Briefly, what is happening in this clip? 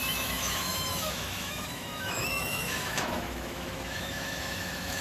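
JCB tracked excavator running under load, its diesel engine and hydraulics working steadily as the bucket dumps sand and gravel into a dump truck and the arm swings back. Short high squeaks and a few sharp knocks sound over the engine's drone.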